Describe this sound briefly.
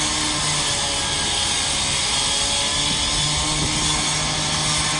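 A large engine running steadily with a low hum.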